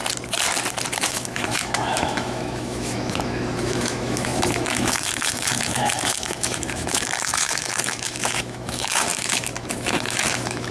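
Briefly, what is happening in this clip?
Foil trading-card pack wrappers of Donruss Threads football cards crinkling and being torn open by hand, with the cards handled, in irregular bursts over a low steady hum.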